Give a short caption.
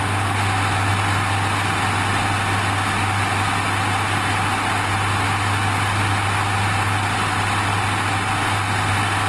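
Steady drone of a light aircraft's engine and propeller in flight, with a constant low hum and rushing airflow over a wing-mounted camera, unchanging throughout.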